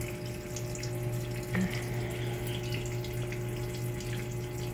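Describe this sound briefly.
Mabe top-load washing machine filling with water: a steady rush of water pouring into the drum over a low hum.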